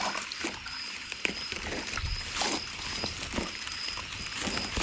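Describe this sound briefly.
A night insect keeps up a steady, high, pulsing trill.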